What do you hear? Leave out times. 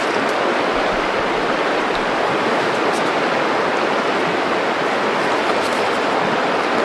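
Steady rushing of a nearby river.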